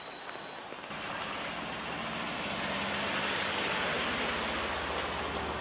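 Steady rain hiss. About a second in, a louder motor vehicle's running engine joins it: a low steady hum under a rushing noise. The sound cuts off suddenly near the end.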